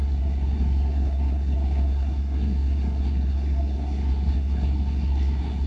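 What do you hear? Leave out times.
Cessna 172's piston engine and propeller running steadily in flight, heard from inside the cockpit as a constant low drone with no change in pitch or level.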